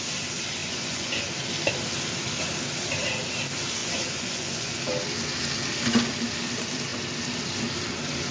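Stir-fry of snow peas, carrot strips and fish balls sizzling in a wok, a steady hiss as a spatula tosses it, with the spatula knocking and scraping on the wok a few times, most sharply about six seconds in.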